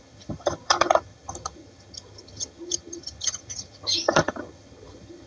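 Small plastic mount parts handled and fitted together by hand: light clicks and rattles, a cluster about half a second in and a sharper click about four seconds in.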